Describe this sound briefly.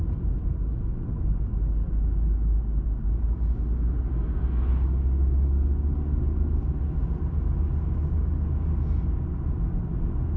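Steady low rumble of a car being driven, engine and tyre noise heard inside the cabin through a dashcam's microphone.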